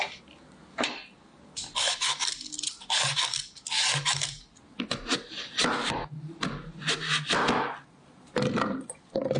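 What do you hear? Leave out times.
A knife working raw taro on a wooden cutting board: several sharp knocks on the board.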